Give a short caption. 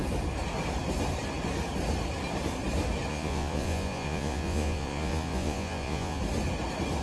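Long freight train of container-carrying flat wagons rolling past close by: a steady, loud rumble of steel wheels on the rails, with a thin steady high-pitched wheel squeal over it.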